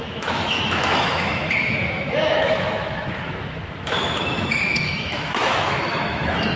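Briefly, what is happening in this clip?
Badminton in a large echoing sports hall: rackets striking the shuttlecock in sharp cracks, sneakers squeaking in short high squeals on the court floor, and players' voices over a steady hall din.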